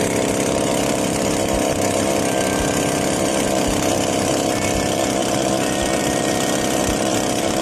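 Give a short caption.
Engine of a small fibreglass skiff running steadily with the boat under way.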